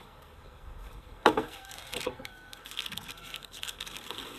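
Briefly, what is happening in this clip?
Chickens calling in short clucks, with scattered sharp clicks and a few louder knocks.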